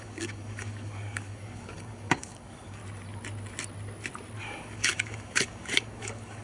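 Knife cutting along the back of a large red drum, scraping through its thick scales and skin in a series of short clicks and scratches, the sharpest about two and a half seconds in and a few more close together about five and a half seconds in. A steady low hum runs underneath.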